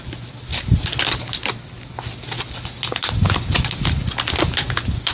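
An MRE chocolate chip cookie pouch crinkling in scattered sharp crackles as it is handled and worked open by hand, loudest near the end.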